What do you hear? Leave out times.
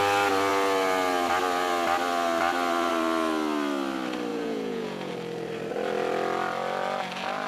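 Race motorcycle engine at full track speed.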